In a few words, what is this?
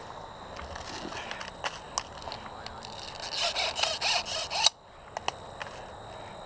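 airsoft gun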